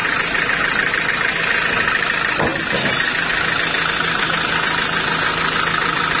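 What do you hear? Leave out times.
Sawmill's engine running steadily without load.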